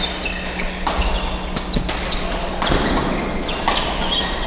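Badminton rally: sharp racket strikes on the shuttlecock, roughly once a second, mixed with the squeak of shoes on the court mat.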